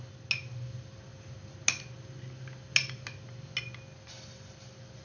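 Metal spoon stirring custard powder and milk into a smooth paste in a small glass bowl, with about five sharp clinks against the glass, each ringing briefly.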